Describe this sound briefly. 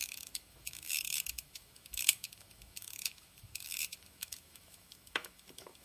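Handling of antique pocket watches.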